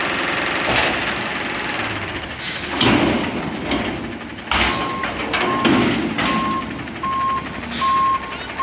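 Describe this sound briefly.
Front-loader garbage truck's engine running steadily, with several loud metal bangs as its lifting arms and forks come down after a dump.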